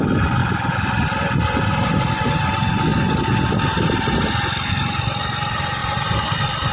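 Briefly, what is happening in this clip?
Motor vehicle on the move, heard from on board.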